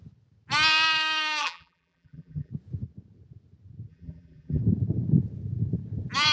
Sound effects > Animals
Young goat bleating. Field recording, with Samsung phone.
bleating, farm